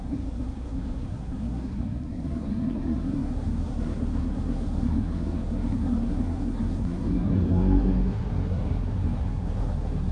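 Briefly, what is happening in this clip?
Motorcycle engine running under way, its revs rising and falling.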